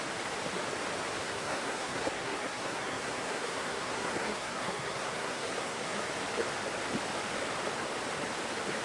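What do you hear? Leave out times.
Small waterfall pouring onto rocks and into its plunge pool: a steady, even rush of falling and splashing water.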